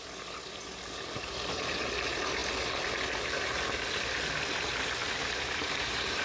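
Breaded lobster tail deep-frying in hot lard in a cast iron Dutch oven: a steady sizzle that builds over the first couple of seconds and then holds.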